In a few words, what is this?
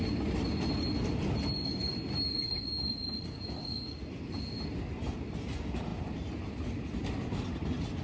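freight train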